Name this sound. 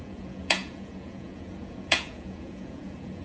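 metronome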